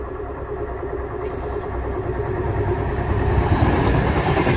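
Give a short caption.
Two coupled DR1AM diesel multiple units approaching with a steady engine drone. They grow loud as they pass close by.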